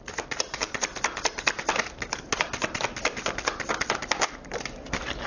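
A deck of tarot cards being shuffled overhand between the hands: a rapid, continuous patter of cards slapping and sliding against each other.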